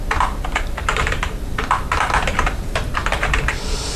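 Typing on a computer keyboard: short runs of quick keystrokes as a command line is typed in, stopping shortly before the end.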